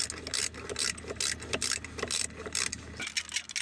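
Hand ratchet wrench clicking in repeated short back-strokes, about two or three a second, while track hardware is worked under a tracked vehicle. After about three seconds the clicks come faster and sharper.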